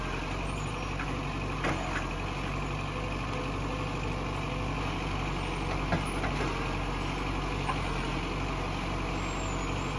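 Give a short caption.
Zetor Forterra 140 HSX tractor's four-cylinder diesel engine running steadily while it powers a forestry trailer's hydraulic crane. A few short knocks come as the grapple takes logs and sets them on the load.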